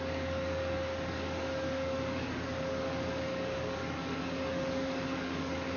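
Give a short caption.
Mori Seiki SL-65B CNC lathe powered up and idling: a steady machine hum with a held tone over it.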